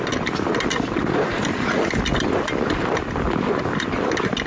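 Footsteps crunching in snow at a walking pace: irregular short crunches and crackles over a soft rustle.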